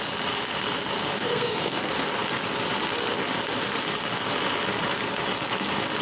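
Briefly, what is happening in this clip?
Slices of Jeju black pork sizzling and crackling on a hot cast-iron grill plate, a steady frying hiss.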